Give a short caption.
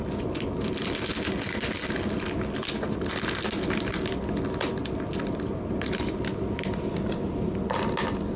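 A cat crunching dry food from a plastic bowl: irregular crisp crunches, denser and louder in a few spells, over a steady low hum.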